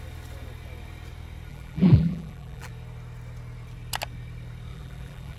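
A steady low hum with a single dull thump about two seconds in.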